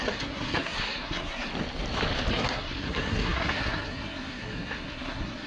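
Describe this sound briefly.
Wind buffeting a handlebar-mounted camera's microphone as a mountain bike rolls along a path, with scattered knocks and rattles from the bike.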